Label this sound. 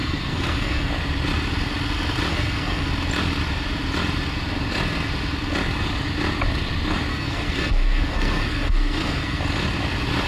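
dirt bike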